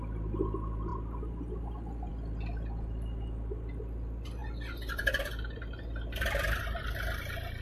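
Diesel engines of a backhoe loader and a farm tractor running with a steady low hum. In the second half a louder rattling, hissing noise comes in and swells as the loaded tractor pulls away.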